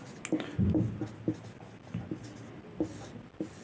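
Marker pen writing on a whiteboard: faint, irregular short scratches and taps of the tip as a word is written and then underlined.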